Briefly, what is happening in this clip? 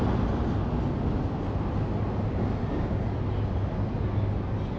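Steady city street noise of traffic.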